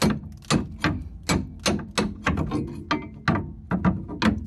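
Hammer tapping on steel in a 2008 Honda CR-V's rear suspension to work the rear strut assembly loose: sharp taps, about a dozen at roughly two or three a second.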